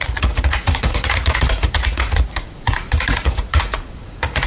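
Typing on a computer keyboard: a quick, irregular run of key clicks, easing off briefly near the end before resuming.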